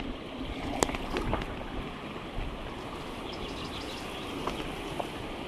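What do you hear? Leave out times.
River water rushing steadily over rocks and small rapids, with a few sharp clicks and knocks on top.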